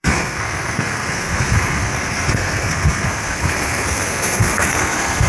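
A steady rushing hiss of outdoor noise, with a few soft knocks and a sharper click just before the end.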